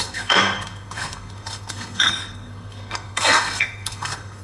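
A metal spatula stirring a thick pudding in a metal kadai, scraping along the pan and knocking against its sides. Two sharp ringing clanks come about half a second and two seconds in, then a run of scrapes and clinks.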